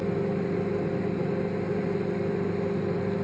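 Severin 700 W microwave oven running, a steady electrical hum from the oven at full power.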